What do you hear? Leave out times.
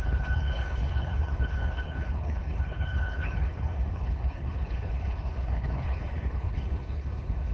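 Freight train of GE ES44AC diesel locomotives and covered hopper cars rolling past with a steady low rumble.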